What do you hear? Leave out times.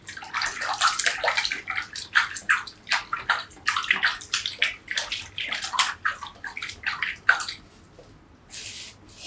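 Water running and splashing.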